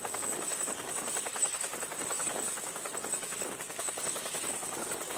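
Helicopter running on the ground with its rotor turning, heard faintly: a steady high whine over fast, even rotor beats.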